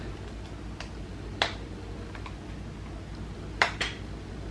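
Sharp plastic clicks and taps from a compact eyeshadow palette being handled and opened: a faint click about a second in, a sharper one soon after, and two quick clicks close together near the end.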